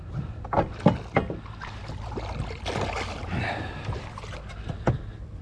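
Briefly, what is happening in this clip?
Knocks and clatter as a landing net and fishing rod are handled against a boat's deck and gunwale. A hooked snook splashes at the surface beside the hull. All of this sits over a steady low rumble.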